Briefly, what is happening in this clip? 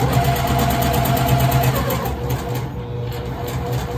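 Electric sewing machine stitching through layers of quilting cotton, its needle going in a fast even rhythm.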